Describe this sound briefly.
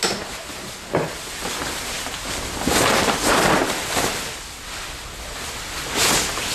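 Nylon salon cape rustling and swishing as it is shaken out and draped over a seated person, in several separate swishes with a few small clicks between them.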